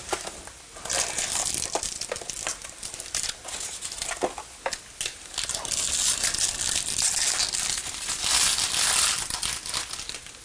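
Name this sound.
foil wrapper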